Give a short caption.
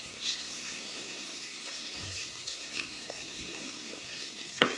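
Kahawai fillets sizzling in hot oil in a frying pan on a Trangia 27 alcohol stove, a steady hiss, with a few sharp clicks of metal tongs against the pan.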